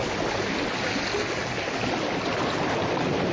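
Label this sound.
sea waves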